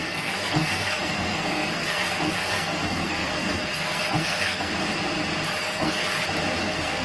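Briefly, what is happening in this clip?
Pellet-extruder 3D printer built on a Prusa MK4 running a print: a steady whir of fans and motors, with brief high-pitched stepper-motor whines coming and going as the print head moves, and light clicks.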